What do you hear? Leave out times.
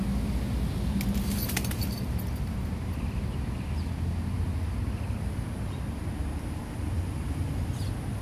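Steady low outdoor rumble.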